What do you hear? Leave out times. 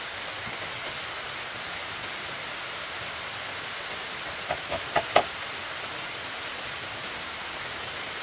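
Steady background hiss with a few quick knocks.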